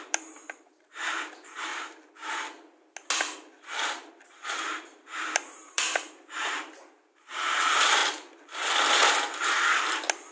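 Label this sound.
toy excavator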